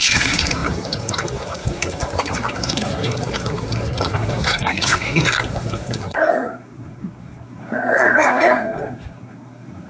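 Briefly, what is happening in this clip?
A sequence of dog sounds. It opens with a husky's falling, howl-like call. A long stretch of irregular scuffling and rustling noise follows.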